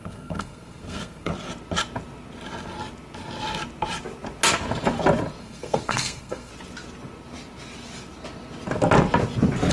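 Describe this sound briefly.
Light scratching and scraping of a pointed hand tool working grout out of the joints of a glass mosaic, with short clicks.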